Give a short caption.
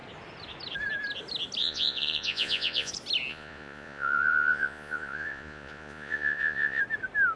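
A songbird singing rapid, high trilled phrases again and again, with a man whistling short, lower notes back to it in the gaps, one of them a rising whistle.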